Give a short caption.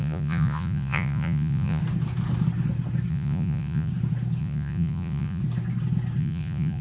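Steady low hum of saltwater aquarium equipment (pumps and water circulation), running evenly throughout.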